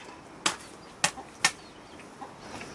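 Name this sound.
wood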